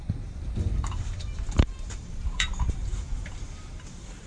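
Light clicks and knocks of a plastic gear-oil squeeze bottle and its fill tube against the rear differential as oil is squeezed into the fill hole, over a low rumble of handling noise. The sharpest knock comes about one and a half seconds in.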